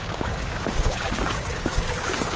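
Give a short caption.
Low, steady outdoor rumble of wind on the microphone, with scattered small clicks and taps through it.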